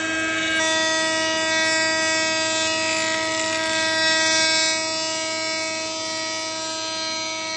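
Delta thickness planer running with a steady motor whine while a glued pair of wood window-trim boards in a jig feeds through it to be planed thinner.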